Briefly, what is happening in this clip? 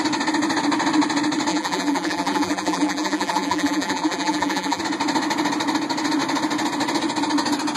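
Live-steam ride-on miniature locomotive under way, heard from just behind its cab: a steady mechanical running noise from the engine and the wheels on the rails.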